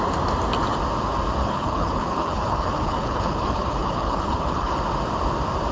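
Water rushing over a low concrete weir: a steady, unbroken rush with no let-up.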